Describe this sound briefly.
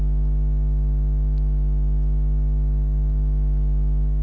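Steady electrical mains hum with a stack of evenly spaced overtones, running at an even level.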